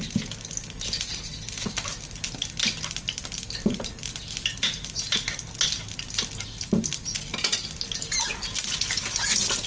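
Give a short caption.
Kitchen work: irregular clinks and knocks of utensils against dishes and pans over a steady hiss.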